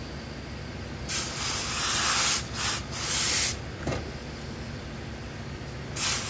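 Tailor's steam iron letting out bursts of hissing steam as it presses suit trousers: a long hiss about a second in, two shorter ones right after, and one more near the end.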